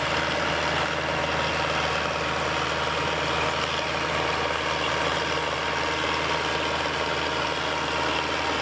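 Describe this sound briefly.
A 70-horsepower John Deere 3020 tractor engine running steadily under load, pulling and PTO-driving a John Deere 9501 pull-type combine that is harvesting wheat, with the combine's threshing machinery running along with it.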